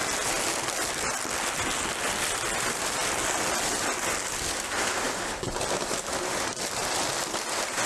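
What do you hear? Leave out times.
Crumpled brown kraft packing paper rustling and crackling steadily as it is pulled out of a large cardboard box by the handful.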